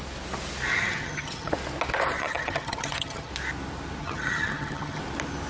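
A quick run of sharp clicks from a wooden door's handle and latch as the door is worked and eased open. A bird calls a few times.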